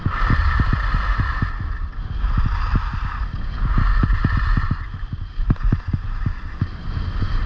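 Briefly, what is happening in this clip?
Wind buffeting a helmet-mounted action camera's microphone at speed, with the hiss and scrape of skis on groomed snow swelling with each turn.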